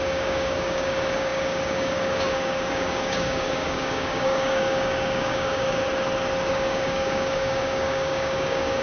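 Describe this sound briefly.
Hyd-Mech S-20A miter horizontal band saw running after being switched on: a steady machine hum with a constant whine, and the head's hydraulics working as it rises and swings to a miter angle.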